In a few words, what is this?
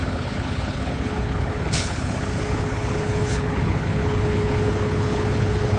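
concrete mixer truck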